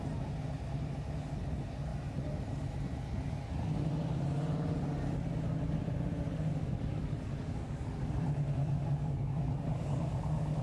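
Engines of classic cars and trucks idling and running in slow cruise traffic, a low steady engine note that grows louder about four seconds in and again near the end.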